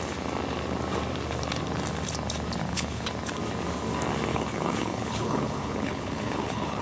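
A domestic cat purring steadily, a continuous low pulsing rumble, with a few light clicks about one and a half to three seconds in.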